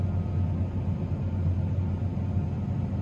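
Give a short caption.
Tractor engine running steadily under load, heard from inside the cab as it pulls a grain cart beside a combine in a corn field.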